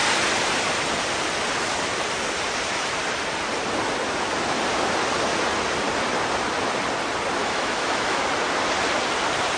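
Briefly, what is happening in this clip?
Sea waves surging in.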